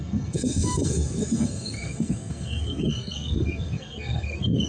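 Passenger train running along the track, heard from an open coach door: an uneven rumble and clatter of wheels over rails, with a brief hiss about half a second in and short high squeaks scattered through.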